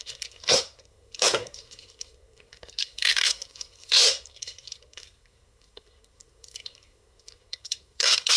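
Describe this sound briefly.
Tape wrapping on a LiFePO4 battery pack being cut with a sharp pointed tool, heard as about six short tearing sounds.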